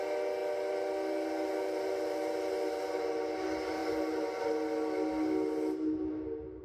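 Steam locomotive whistle mounted on a pillar beside D51 No. 2, sounding one long, loud, steady blast: several held tones over a rushing hiss. It cuts off about six seconds in and the sound dies away over about a second.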